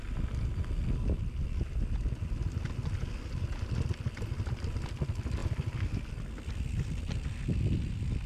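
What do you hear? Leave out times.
Mountain bike ridden over a rough trail: a loud, uneven low rumble of wind on the microphone and tyres on the ground, with scattered rattles and clicks from the bike.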